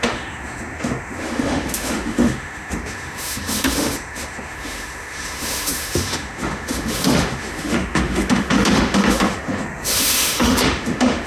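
Aftermarket wiper filler panel being test-fitted by hand below the windscreen: irregular knocks, clicks and rubbing as the panel is pushed and worked against the car body, busier and louder in the second half.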